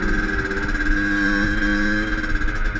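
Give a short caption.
Fantic Caballero 50 two-stroke dirt bike engine heard up close while riding.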